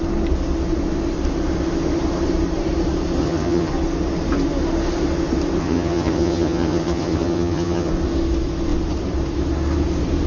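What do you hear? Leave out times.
Inside a long-distance coach travelling on the road: a steady engine and road drone, with a constant hum and a deep rumble that hold unchanged throughout.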